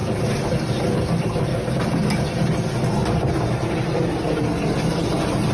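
Toilet cistern refilling, a steady rush of water in a small room, with a few light clicks about two and three seconds in as toilet paper is handled at the holder.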